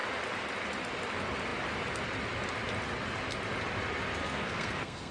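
Heavy rain falling steadily, a dense even hiss with a few sharp ticks of drops. The hiss grows a little duller about five seconds in.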